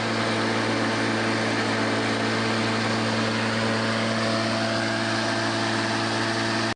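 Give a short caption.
Black & Decker electric lawnmower's brushed motor running steadily.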